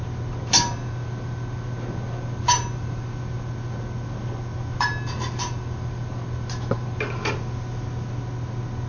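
Tableware clinking as dishes and cutlery are set down and handled on a table: two sharp, ringing clinks about two seconds apart, then a few quicker, lighter clinks and taps. A steady low hum runs underneath.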